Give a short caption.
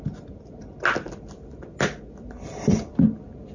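Small plastic baby bottles being handled: a string of sharp plastic clicks and knocks, about seven in all.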